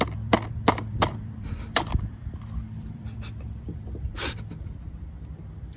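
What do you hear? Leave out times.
Claw hammer striking the shell of a cooked crab on a wooden picnic table to crack it open.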